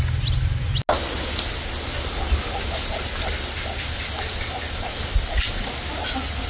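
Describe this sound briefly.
Outdoor ambience: wind rumbling on the microphone over a steady, high-pitched drone of insects.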